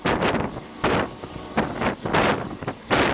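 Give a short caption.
Heavy wind buffeting the microphone at the open window of a fast-running passenger train coach, over the coach's running noise on the rails. An oncoming train passes on the adjacent track.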